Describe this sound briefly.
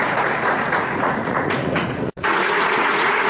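Large audience applauding, a dense clatter of many hands clapping.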